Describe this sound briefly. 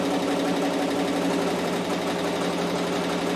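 Barudan multi-needle embroidery machine stitching a logo onto a cap on its cap frame: a steady, rapid needle-and-hook clatter.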